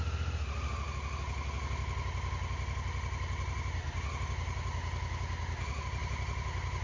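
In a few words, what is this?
motorcycle engine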